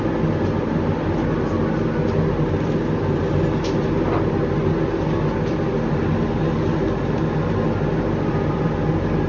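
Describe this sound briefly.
Egg-in-toast frying slowly in oil in a nonstick pan over a low gas flame: a steady low rumble with a few small pops and ticks.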